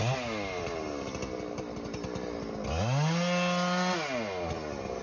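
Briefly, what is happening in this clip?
Husqvarna two-stroke chainsaw idling.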